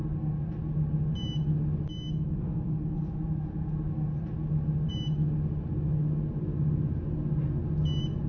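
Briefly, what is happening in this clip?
A steady low hum with six short high-pitched beeps spaced irregularly, opening with one longer, lower beep.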